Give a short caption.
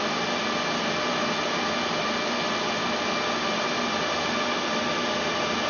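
Server cooling fans running at a steady level, a constant rushing noise with a few faint steady whines in it.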